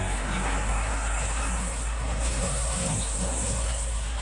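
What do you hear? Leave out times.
Delivery truck's engine running steadily while driving through town streets, heard from inside the cab.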